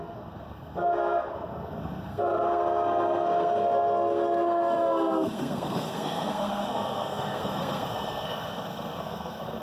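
CSX freight locomotive air horn blowing for a grade crossing: the tail of a long blast dies away, a short blast comes about a second in, then a long blast holds until about five and a half seconds in. The locomotive then passes close, its engine and wheels on the rails making a steady rumble that slowly fades as it moves away.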